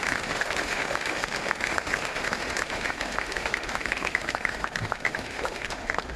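A large crowd clapping: dense, continuous applause that eases off slightly near the end.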